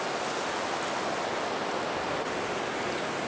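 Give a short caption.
Steady, even rush of open sea water and wind, fairly quiet, with no tones or rhythm.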